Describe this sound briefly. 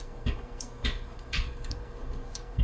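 Irregular sharp clicks and knocks of dishes and utensils being handled at a kitchen counter and sink, about twenty in all, over a faint steady hum.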